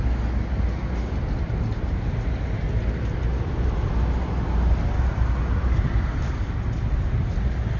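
Truck wash running: a steady low rumble under an even hiss, with a few faint clicks.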